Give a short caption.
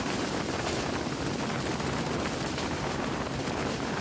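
Wind buffeting a microphone held out of the window of a fast-moving passenger train, over the steady rumble of the coach running on the rails.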